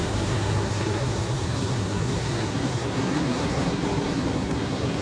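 Freight train passing close by: a CSX diesel locomotive's engine drones past, then tank cars roll by with steady wheel-on-rail rumble.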